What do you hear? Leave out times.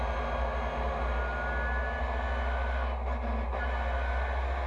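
Nissan 350Z race car's V6 engine running hard under racing load, heard from inside the stripped cockpit: a loud, steady drone with a heavy low rumble and a few brief dips.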